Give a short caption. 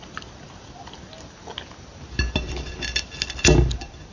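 A dog crunching on cucumber.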